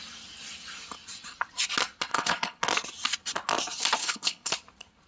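A hand turning a page of a picture book: a soft rustle of fingers sliding over the paper, then a run of sharp paper crackles and flaps as the page turns over. The crackles end about four and a half seconds in.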